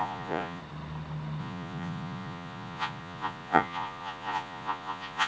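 Small sharp clicks and taps as metal clock hands are pressed onto the shaft of a quartz clock movement against a glazed ceramic clock face, about eight in the second half, one with a brief ring.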